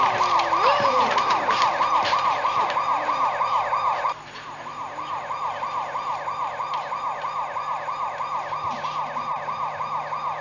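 Police siren in fast yelp mode: a quick rising whoop repeating about five times a second, steady in pitch. It drops in level about halfway through and carries on quieter.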